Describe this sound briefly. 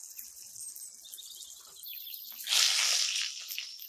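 Gloved hands pat and press a fish-mixture patty on a plastic sheet, giving soft taps and plastic crinkling.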